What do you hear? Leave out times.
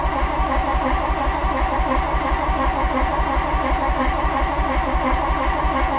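1985 Mazda RX-7's fuel-injected 13B rotary engine being cranked over by the starter with the throttle held to the floor, the unflooding procedure for a flooded engine.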